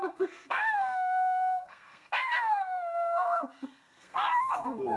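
A chihuahua howling with a sock in his mouth: the tail of one howl, then three drawn-out howls of about a second each with short pauses between. Each one rises briefly and then slides down in pitch.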